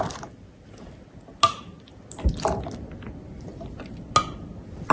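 A steel ladle scooping thick pea curry out of a steel pot and pouring it into a bowl: a handful of short clicks and wet squelching plops, the loudest near the end.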